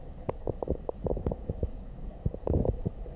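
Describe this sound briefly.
Muffled underwater sound picked up through a waterproof camera housing.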